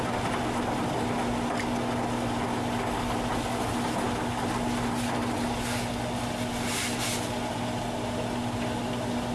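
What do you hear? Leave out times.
Electrolux LFE10 front-load washing machine running its wash cycle: the inverter motor turns the drum with a steady low hum, with a few light clicks over it.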